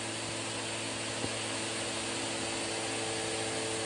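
Steady hiss with a low, even hum underneath and one faint tick about one and a half seconds in.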